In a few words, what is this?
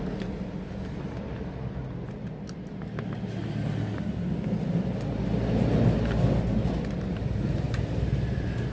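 road traffic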